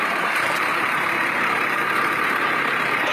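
Diesel engine of a backhoe loader running steadily at close range.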